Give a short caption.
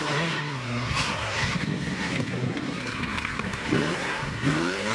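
Suzuki RM 250 single-cylinder two-stroke dirt bike engine, on its stock exhaust, revving hard through the gears. The pitch climbs and drops again and again as it shifts.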